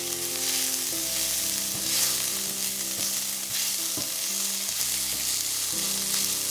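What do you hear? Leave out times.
Sliced mushrooms and chopped aromatics sizzling in oil in a stainless steel sauté pan, stirred with a spatula.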